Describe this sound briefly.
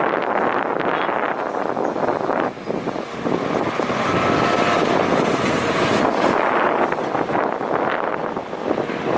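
Hitachi hydraulic excavators working under load, their diesel engines and hydraulics running while the bucket drops soil into a dump truck's steel bed, with frequent crunching and clattering of earth and clods.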